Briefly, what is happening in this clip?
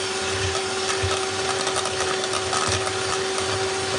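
Electric hand mixer switched on.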